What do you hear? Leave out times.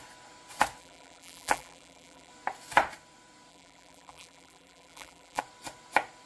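Kitchen knife chopping an onion on a cutting board. Scattered, uneven strikes come first, a few of them loud.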